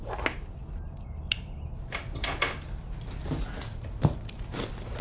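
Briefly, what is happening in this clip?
Light metallic jingling and several sharp clicks and knocks as a rope dog leash with a metal ring is handled and picked up.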